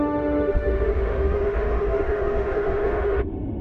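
A loud, steady low rumble with a droning tone held over it, which drops off sharply about three and a half seconds in.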